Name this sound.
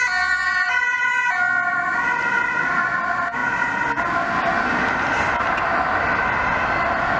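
ambulance siren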